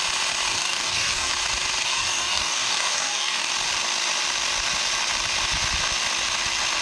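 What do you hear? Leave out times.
Saker 20-volt mini cordless electric chainsaw cutting through a hard green desert holly branch: a steady motor whine with the chain chewing wood.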